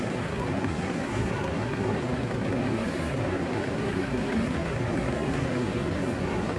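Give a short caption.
Engine running steadily at one speed.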